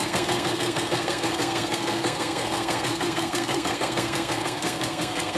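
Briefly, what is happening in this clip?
YOKO portable computerised embroidery machine stitching a test design, the needle running in a fast, even rhythm of stitches over the motor's hum.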